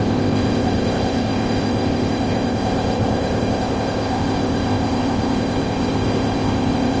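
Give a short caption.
Cessna 172's single piston engine and propeller running steadily at cruise, heard inside the cabin as an even drone that holds one pitch throughout.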